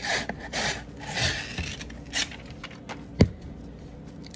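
Paper wrapper being peeled and torn off a cardboard tube of refrigerated biscuit dough, in several rustling bursts, with a single sharp crack about three and a half seconds in.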